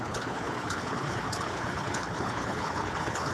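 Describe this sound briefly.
Steady road-traffic noise.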